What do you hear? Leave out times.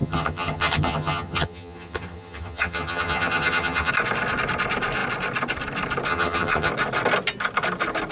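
Ratchet wrench clicking rapidly as it runs down a sway bar end link nut, in long runs broken by a couple of short pauses.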